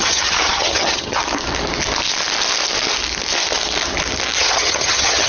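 Thin clear plastic packaging crinkling and rustling as it is handled and unwrapped, a dense run of small crackles.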